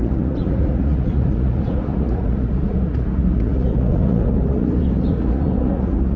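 Outdoor street ambience: a steady low rumble of distant traffic, with a few faint, short high chirps of small birds.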